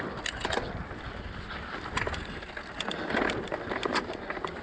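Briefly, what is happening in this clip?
Mountain bike riding down a dirt singletrack: tyres rolling and crunching over dirt and small stones, with the bike rattling and frequent sharp clicks and knocks as it goes over bumps.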